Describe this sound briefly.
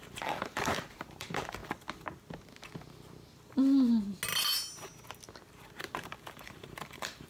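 Crinkling of a plastic cat-food pouch, with a spoon clinking and scraping against a stainless steel bowl as food is served.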